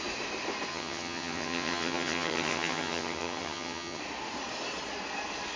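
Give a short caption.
Freight train cars rolling past at speed: the steady rumble of steel wheels on rail, with a few sharp clacks, swelling and easing in loudness as the cars go by.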